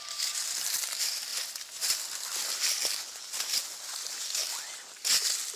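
Leaves and undergrowth rustling and crunching close to the microphone as someone moves through brush, in uneven bursts.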